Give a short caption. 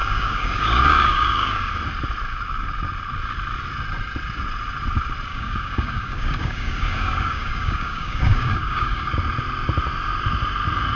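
BMW R 1200 GS LC boxer-twin motorcycle ridden along a gravel off-road track, heard on board: a low engine rumble under steady wind and ride noise.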